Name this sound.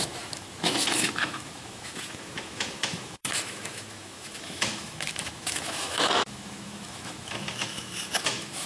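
paper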